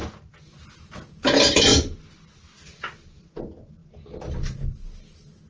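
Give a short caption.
Irregular knocks, scrapes and clatter of objects being handled by hand.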